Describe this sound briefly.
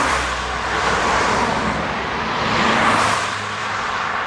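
Cars passing on a road.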